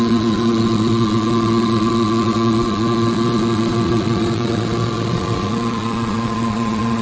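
Hydraulic power unit of a metal baler running, its electric motor and pump giving a steady hum with a few steady whining tones. The lowest tone fades slightly for a couple of seconds and comes back near the end.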